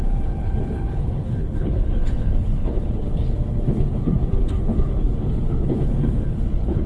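Steady low rumble of a train running, heard from aboard the carriage, with a few faint clicks.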